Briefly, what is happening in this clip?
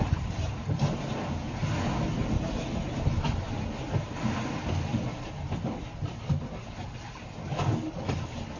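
Fishing boat at sea.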